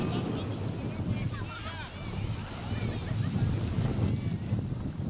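Wind rumbling on the microphone over small waves lapping the shore, with distant voices of swimmers calling out about one and a half seconds in.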